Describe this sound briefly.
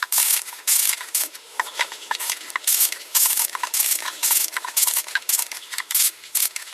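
Hand sanding of a plywood box with sandpaper.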